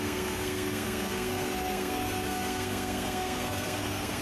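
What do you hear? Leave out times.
Steady rushing roar of a large cascade waterfall close by, heavy water pouring over a wide limestone ledge into a gorge.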